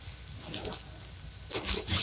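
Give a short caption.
Fingertips and palms rubbing styling balm together and working it into mustache hair.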